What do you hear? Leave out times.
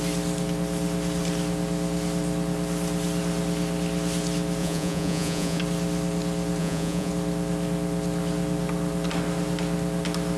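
Steady electrical mains hum, an unchanging buzz of several stacked tones.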